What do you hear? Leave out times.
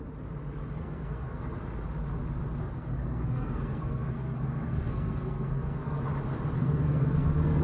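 Off-road 4x4's engine running at low revs while crawling through a shallow creek, over a steady wash of water and tyre noise.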